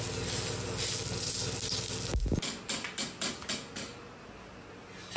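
Vegetable chilla sizzling on a griddle pan over a steady hum. A loud knock comes a little over two seconds in, followed by a few lighter clicks.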